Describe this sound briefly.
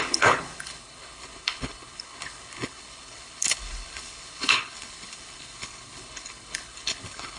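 Hand tools and a small-engine carburetor being handled on a wooden workbench: scattered metal clicks and clinks.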